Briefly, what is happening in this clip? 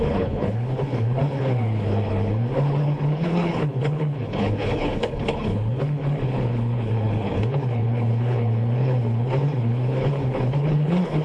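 Off-road rally buggy's engine heard from inside the cockpit under hard driving, its revs rising and dropping again and again through gear changes and lifts. Frequent sharp knocks and rattles come from the rough dirt track.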